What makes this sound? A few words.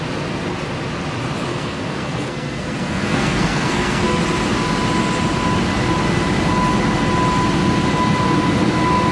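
freight train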